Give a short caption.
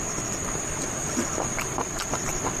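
Close-up mouth sounds of eating with the fingers: wet smacks, sucking and chewing on a piece of curried chicken on the bone, in a string of short irregular clicks. Behind them, a steady high-pitched insect drone.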